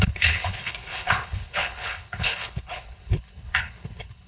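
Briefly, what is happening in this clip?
Rolling pin rolling out chapati dough on a countertop: irregular knocks and clicks as the pin is pressed, rolled and set down on the counter, with a few sharper knocks spread through.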